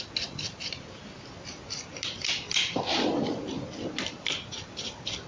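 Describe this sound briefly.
Brush bristles sweeping over a PS4 DualShock 4 controller's circuit board and analog-stick potentiometers, clearing off lint and dust.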